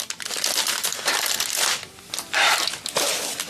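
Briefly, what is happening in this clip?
Clear plastic packaging of a diamond-painting kit crinkling as it is opened and handled.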